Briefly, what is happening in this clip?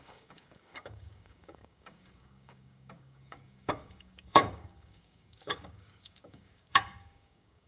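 Irregular hard clicks and knocks as a new, lube-coated camshaft is worked into the cam bore of a 5.7 Hemi V8 block, its lobes and journals tapping against the cam bearings. There are about a dozen knocks.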